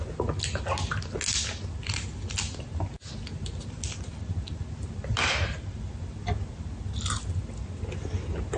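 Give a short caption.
Close-up mouth sounds of a person eating spicy seafood ramen.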